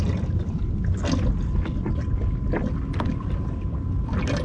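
Wind rumbling on the microphone over small waves lapping and slapping against a kayak's hull, with a few soft splashes. The sound cuts out briefly just before the end.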